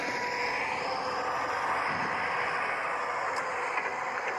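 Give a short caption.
Huina radio-controlled excavator's electric drive motors whining as the boom, arm and bucket move, the whine rising and falling in pitch as the movements change.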